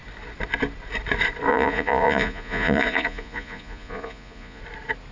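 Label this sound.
water splashing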